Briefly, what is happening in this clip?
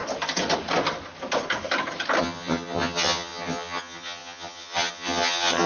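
A door being handled: rattling, clicks and knocks from the door and its handle.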